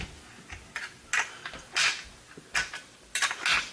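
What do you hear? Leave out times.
Hand wrenches clicking and clinking on a nut and bolt as the nut is tightened onto a steel weight-bench bracket: a string of irregular light metal clicks, a few of them louder.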